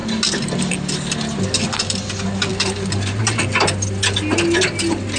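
Pigeons cooing low and steadily, mixed with many irregular sharp clicks and taps from the birds on the wire-mesh cage floor and at the grain bowl.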